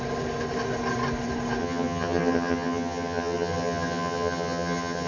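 Electric stand mixer running steadily at low speed, its flat beater working eggs into cooked choux paste in a stainless steel bowl; a constant motor hum.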